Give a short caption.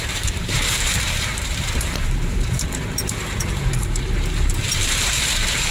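Car driving through deep floodwater in heavy rain, heard from inside the cabin.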